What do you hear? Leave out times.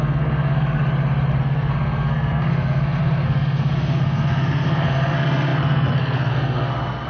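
EMD two-stroke diesel engine of a WDP-4D locomotive working under power as it pulls a train out of a station, a deep steady drone growing louder as it approaches.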